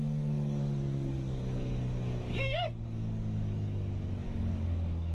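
Honda K20 inline-four engine in a swapped Civic running on the road, with a brief dip in sound right at the start, then revs slowly falling and settling to a lower note about four and a half seconds in. A short high-pitched sound comes about two and a half seconds in.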